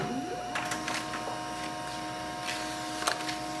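Pantum P2506W monochrome laser printer printing a test page. It starts with a short rising whine, then runs with a steady whir and hum, with a few sharp clicks as the sheet feeds through.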